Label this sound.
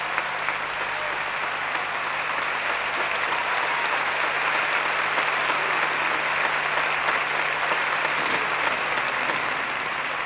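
applause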